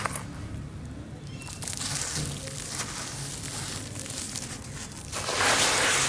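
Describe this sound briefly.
Hands crumbling and squeezing wet, gritty charcoal ash in a plastic tub, making crunching and crackling with a few sharp cracks.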